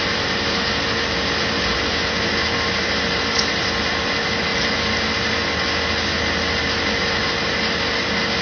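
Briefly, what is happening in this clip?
Steady background hum and hiss, such as a running fan or air conditioner makes, with a few faint ticks from paper being handled.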